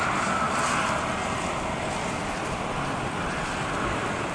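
Steady wind noise on the microphone, an even rushing with no distinct events.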